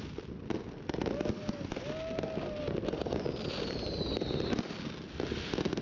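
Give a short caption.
Many fireworks and firecrackers going off at once in a continuous barrage of bangs and crackling.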